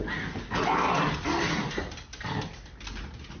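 Puppies and small dogs barking and growling as they play, with several short calls; the loudest lasts under a second, about a second in.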